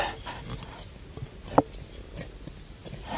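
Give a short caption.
Hands kneading soft pizza dough in a glass bowl: soft squelching rustles as the dough is pushed and folded.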